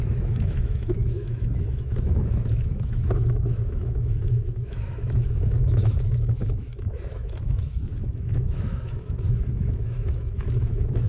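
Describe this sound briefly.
A mountain bike ridden hard over a dry, rough dirt trail: steady rumble of tyres and wind on the handlebar-mounted microphone, with frequent sharp clicks, rattles and knocks as the bike takes the bumps.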